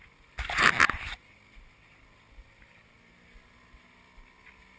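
Small boat's outboard motor running steadily at a distance, faint under the open-air background. A brief loud rush of noise close by about a second in.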